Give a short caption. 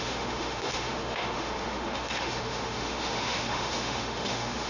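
Food frying with a steady sizzle.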